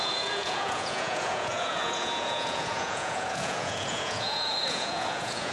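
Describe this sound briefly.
Indoor volleyball rally in a large gym: sneakers squeaking in short high chirps on the hardwood court and the ball being struck and hitting the floor, over a steady babble of spectators' and players' voices.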